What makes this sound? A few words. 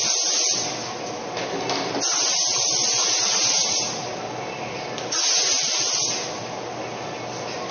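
spray gun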